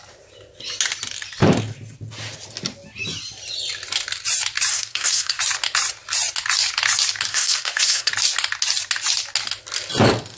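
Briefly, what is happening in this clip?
Aerosol spray paint cans hissing in many short bursts as paint is sprayed onto paper, with a handful of sharp knocks in between.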